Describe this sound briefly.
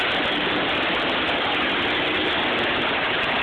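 Engines of several demolition derby cars and pickups running hard in the arena, a loud steady din with no let-up.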